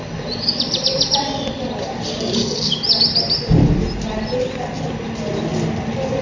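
A small songbird singing short, fast trilled phrases, three in quick succession, over a low background haze; a brief low thump comes about three and a half seconds in.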